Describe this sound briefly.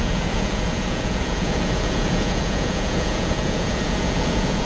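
Helicopter in level flight heard from inside the cabin: a loud, steady engine and rotor drone with a few faint steady tones over it.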